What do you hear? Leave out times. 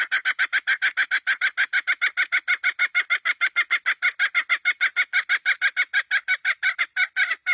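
Red junglefowl hen clucking: a few rising notes.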